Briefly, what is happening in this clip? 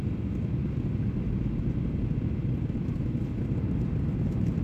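Steady low rumble of engine and airflow noise inside a jet airliner's passenger cabin during the approach, with the wing flaps extended.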